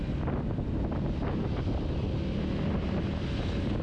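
Loud, steady wind buffeting the microphone of a moving motorcycle, with engine and road rumble underneath.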